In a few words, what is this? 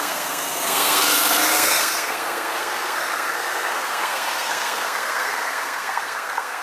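car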